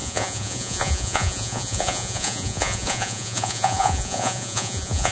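Chopped onion, garlic and ginger sizzling in hot oil in a frying pan, with the repeated scrapes and clicks of a slotted spoon stirring against the pan.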